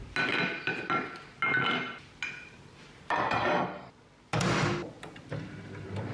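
Kitchen handling sounds: a series of sharp clinks and knocks of dishes, several with a short ringing tone like a ceramic plate being set down, and a heavier thump about four and a half seconds in.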